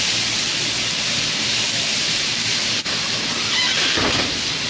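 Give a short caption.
Seasoned redfish fillets sizzling steadily on a smoking-hot griddle as they blacken.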